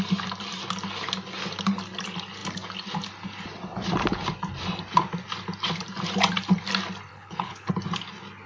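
A silicone spatula stirring liquid pickling brine in a plastic bowl: liquid sloshing, with irregular small taps of the spatula against the bowl. A steady low hum sits underneath.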